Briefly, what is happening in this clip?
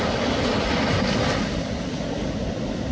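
Small ocean waves washing onto a shore, the surf swelling and easing in turn.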